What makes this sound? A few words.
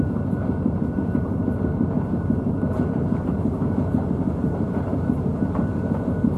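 washing machine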